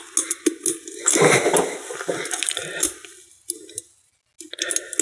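Light metallic clicks and scrapes of a pick and a homemade wire tensioning tool working inside an Adlake railroad padlock, sparse in the middle. Nothing in the lock gives: the tensioner is held under too much tension to let the core turn.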